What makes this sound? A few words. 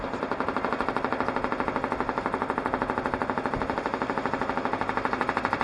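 machine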